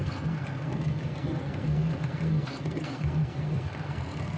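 FLSUN Q5 delta 3D printer printing: its stepper motors make a low whirring that shifts and breaks up with each move of the print head.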